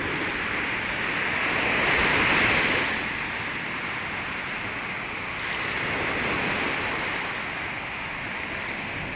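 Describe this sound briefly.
Surf breaking and washing up a sandy beach.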